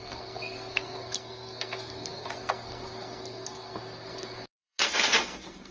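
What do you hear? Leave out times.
Small clicks and scrapes of a screwdriver backing a screw out of a door-trim bracket, over a steady hum.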